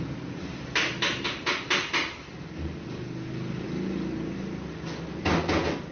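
A quick run of six sharp knocks, then three or four more a few seconds later, over a low steady hum.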